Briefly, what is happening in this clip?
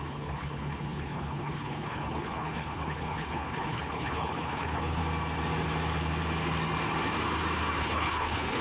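Heavy diesel tractor-trailer trucks running past at low speed with loaded semi-trailers: a steady low engine drone.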